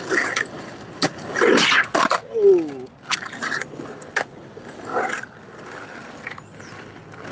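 Freestyle skateboard being ridden through footwork tricks: the wheels roll on rough pavement and the board clacks sharply against the ground several times. A short falling-pitch call sounds about two and a half seconds in.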